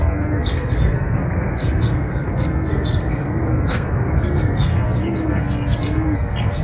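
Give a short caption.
Small birds chirping and twittering over a steady low rumble, with a few short high whistles.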